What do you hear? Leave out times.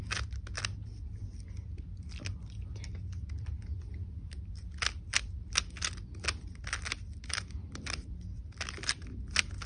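A 3x3 Rubik's cube being turned by hand in quick, irregular moves.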